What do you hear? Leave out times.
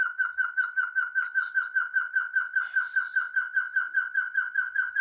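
Puyuh gonggong (an Arborophila hill partridge) calling.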